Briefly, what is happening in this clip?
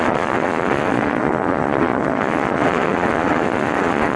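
Wind rushing over a motorcycle rider's helmet-mounted microphone, with the bike's engine underneath, at about 80 km/h and played at quarter speed. The noise is a deep, smeared rush, and faint drawn-out engine tones slowly sink in pitch.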